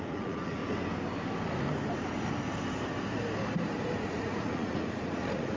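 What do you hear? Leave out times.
International Harvester Turbo tractor's engine at full throttle pulling a weight sled, a loud dense roar.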